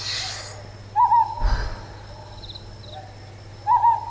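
Owl hooting twice, short calls about two and a half seconds apart, after a soft breathy hiss at the start.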